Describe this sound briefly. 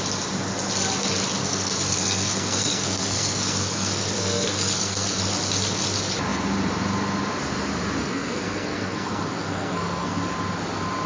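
Steady low hum of running dairy-plant machinery.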